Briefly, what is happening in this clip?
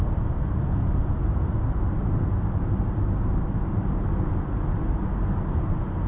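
Steady cabin noise inside a 2024 Citroen C5 X plug-in hybrid cruising at motorway speed: low tyre roar and wind noise, with no sudden events.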